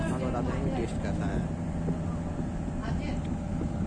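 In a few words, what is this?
voices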